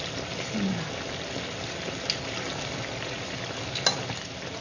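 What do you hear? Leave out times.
A pan of sour dried-fish broth boiling with a steady bubbling hiss.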